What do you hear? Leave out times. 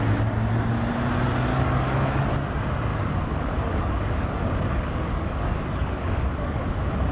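Steady city traffic noise from cars passing around a large square.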